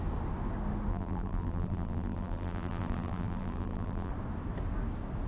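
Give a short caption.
City street traffic: cars passing over a steady low rumble.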